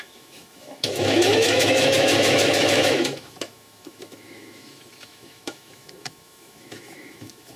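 Domestic sewing machine stitching a seam in one short run of about two seconds, its motor whine rising as it speeds up and then holding, with rapid needle strokes about ten a second. Faint scattered clicks before and after as the fabric is handled.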